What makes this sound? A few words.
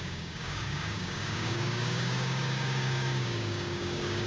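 car engine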